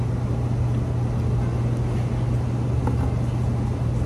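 A steady low machine hum with an even rush of noise over it, unchanging in level.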